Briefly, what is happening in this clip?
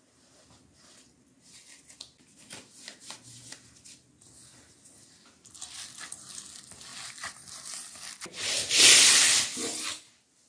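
A gloved hand mixing a crumbly mixture of ground hazelnuts and rusk in a stainless-steel bowl.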